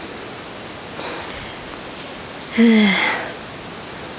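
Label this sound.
sneeze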